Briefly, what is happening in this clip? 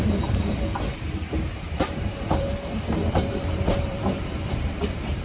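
Haeundae Blue Line Park beach train rolling past at close range: a steady low rumble of wheels on rail, with irregular clicks and a faint wheel squeal now and then. It grows gradually quieter as the cars go by.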